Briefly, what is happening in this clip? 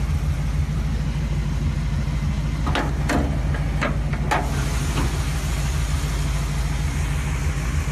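GM 350 small-block V8 idling steadily.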